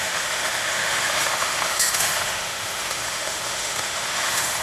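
Water spinach sizzling in hot garlic oil in a stainless steel wok as a metal spatula tosses it. A sharp clink of the spatula against the pan comes about two seconds in.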